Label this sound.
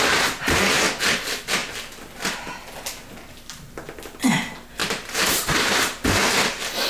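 breathing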